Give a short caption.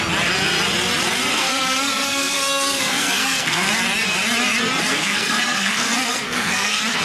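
Several 5th-scale gas RC trucks' small two-stroke engines running at once, their pitches rising and falling and overlapping as they rev and back off around the track.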